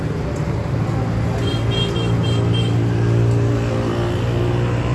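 An engine running steadily with a low hum, amid street traffic; a few short high beeps come about two seconds in.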